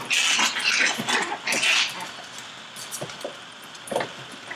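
Six-week-old Chihuahua puppies yipping and whimpering at play, with a few sharp cries in the first two seconds and then only faint taps.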